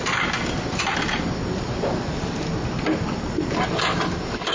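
Vending machine in use: several short, irregular clicks and clatters as it is worked and the item is taken out.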